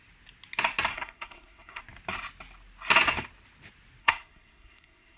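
A knife and fork cutting into a baked apple cake, scraping and clicking against the baking tray in a few short strokes, the loudest a little past the middle.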